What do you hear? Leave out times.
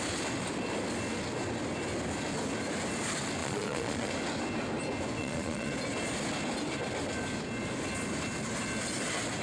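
Double-stack container well cars of a freight train rolling past, steel wheels on rail: a steady loud rumble and clatter, with a faint thin high ring over it.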